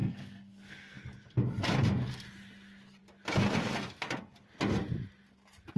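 Heavy chestnut log sections being rolled, tipped and set down on a trailer bed: a run of heavy wooden thuds and scrapes, the loudest about one and a half and three and a half seconds in, with smaller knocks near the end. A faint steady hum runs under most of it.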